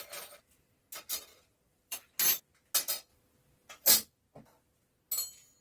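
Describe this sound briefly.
Stainless-steel spoons being set down one by one on a steel workbench: a long, irregular run of sharp metallic clinks and clacks, some louder than others.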